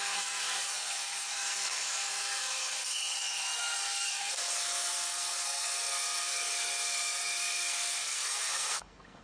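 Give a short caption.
Large bandsaw running and cutting through a thick wooden log: a loud, steady sawing noise with a high whine and a low hum.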